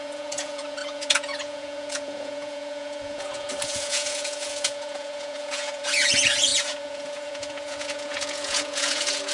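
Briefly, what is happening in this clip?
Dry sticks and leaf litter being handled and laid onto soil: scattered clicks and snaps.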